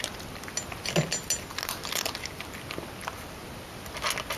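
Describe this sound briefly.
Ragdoll cat chewing dry kibble: irregular clusters of sharp crunches.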